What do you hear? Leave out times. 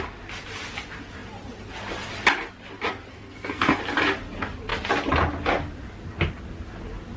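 Plastic steamer tray and accessories of a Miyako MCM-508 rice cooker knocking and clattering against its inner pot as they are packed back in, a dozen or so separate knocks, and the hinged lid being shut.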